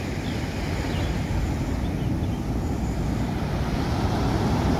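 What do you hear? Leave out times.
Waves breaking and washing up a sandy beach.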